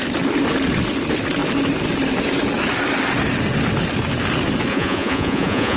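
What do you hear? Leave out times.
Mountain bike rolling fast on hard-packed dirt singletrack.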